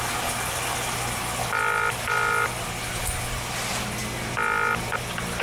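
Telephone ringback tone in a double-ring pattern: two short tones close together, heard twice about three seconds apart, the sign that the call is ringing at the far end. A low steady hum runs under it, and a few clicks come near the end.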